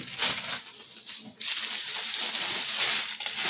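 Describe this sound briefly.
Packing pieces being pulled off a new folding laptop table.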